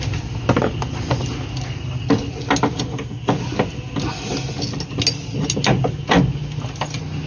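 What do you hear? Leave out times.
Irregular metallic clicks and knocks of hand tools working on the vehicle's clutch hydraulics, over a low background hum.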